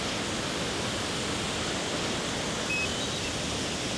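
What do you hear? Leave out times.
Steady rushing roar of a waterfall, an even wash of water noise with no rise or fall.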